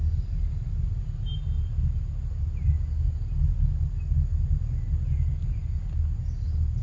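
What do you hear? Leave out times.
Forest ambience: a steady high-pitched insect drone, with short falling bird chirps scattered throughout and a low rumble underneath.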